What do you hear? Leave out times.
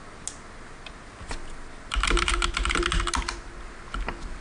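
Typing on a computer keyboard.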